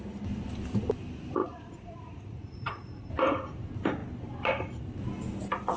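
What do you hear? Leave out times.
Ceramic and glass storage jars being handled and set down on a wooden shelf: a scattered series of sharp knocks and clinks, two of them ringing briefly.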